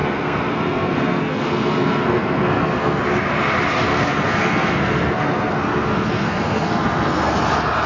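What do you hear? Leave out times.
Embraer Phenom 300 business jet on landing approach.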